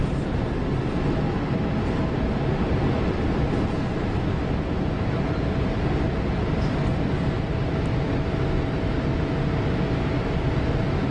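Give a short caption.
Cabin noise of a Boeing 787-8 during takeoff and climb: its GE GEnx-1B engines at high thrust and the airflow, heard from a window seat as a loud, steady rumble with a faint steady whine.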